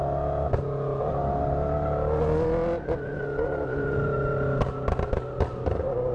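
Sport motorcycle engine running under way, its note climbing gently and then settling. The exhaust pops in sharp cracks, with a quick cluster of them a little after halfway.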